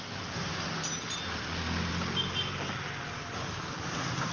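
Mitsubishi Adventure's engine idling steadily, a low hum under a steady hiss.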